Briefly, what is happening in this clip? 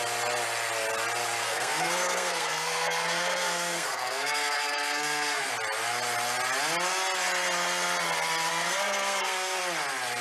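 Petrol chainsaw cutting into a wooden log, its engine pitch rising and falling over and over as the throttle is worked through the cuts.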